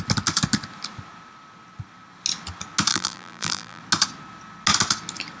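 Typing on a computer keyboard: a quick run of keystrokes, a pause of about a second and a half, then scattered keystrokes with a few harder key presses.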